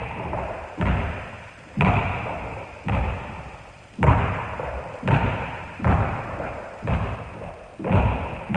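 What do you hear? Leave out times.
A basketball bouncing on a hardwood gym floor, dribbled over and over, each bounce trailing a long echo through the empty hall.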